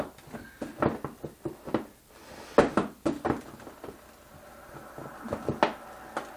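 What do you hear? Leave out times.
Handling noise: irregular clicks, taps and knocks as objects are moved and handled by hand, with a faint hum that comes and goes underneath.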